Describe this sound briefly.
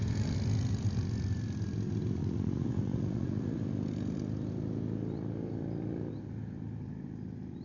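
Yamaha XVS 650 Dragstar's V-twin engine as the cruiser rides around.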